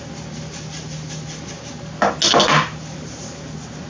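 Four sharp hard taps in quick succession about two seconds in, from a jar of loose finishing powder and a makeup brush being handled.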